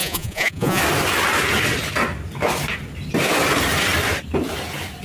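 Steel trowel scraping skim-coat plaster across a cement-rendered wall in several short gritty strokes, each cut off abruptly.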